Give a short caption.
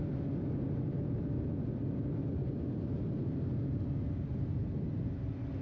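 Ski-Doo snowmobile running at a steady cruising speed along a snow trail, its engine note drifting slightly in pitch.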